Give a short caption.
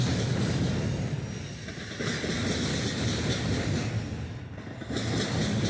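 Loaded double-stack intermodal well cars of a freight train rolling past at close range: a steady rumble and clatter of steel wheels on rail.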